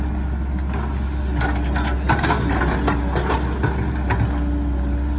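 Caterpillar hydraulic excavator's diesel engine running steadily as it works the bucket, with a handful of short clanks and knocks around the middle.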